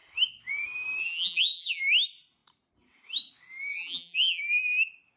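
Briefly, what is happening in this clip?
Indian ringneck parakeet making whistled calls: three short phrases of rising and falling glides.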